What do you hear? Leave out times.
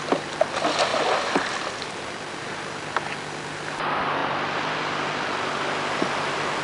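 A carp splashing and thrashing in shallow water as it is lowered back in by hand.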